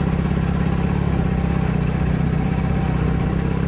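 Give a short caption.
A sidecar motorcycle's flat-twin engine running steadily as the bike rides along.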